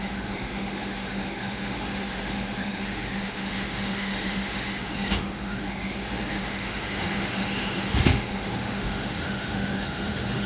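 Stainless steel tiered steamer pot on the boil: a steady hum with a faint, wavering high whistle of steam, and two short knocks about three seconds apart, the second louder.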